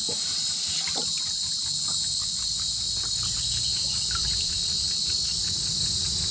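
A steady, high-pitched droning chorus of cicadas in the midday heat, with a low rumble underneath that swells in the middle, from water moving against the camera at the pool's surface.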